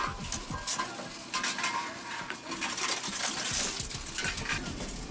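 Aluminium drink cans being fed into a reverse vending machine, a run of metallic clinks and knocks as each can goes in and rattles on the machine's rollers, with a short hiss from the machine about three seconds in.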